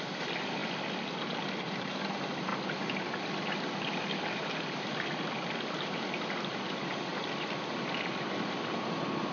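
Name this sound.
machinery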